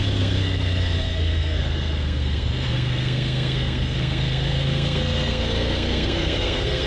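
Motorcycle engine running under way, with wind and road noise on the onboard microphone. The revs drift up through the second half, and the engine gets louder as it accelerates near the end.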